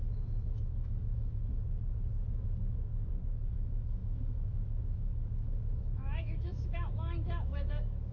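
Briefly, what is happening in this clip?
The trawler's engine running steadily at low speed, a continuous low rumble with a fine even pulse, as the boat manoeuvres slowly into its slip.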